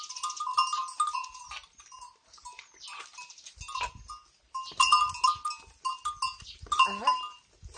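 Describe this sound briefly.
Metal bell on a goat's neck clinking and ringing irregularly as the goats dip their heads into a metal feed bowl to eat.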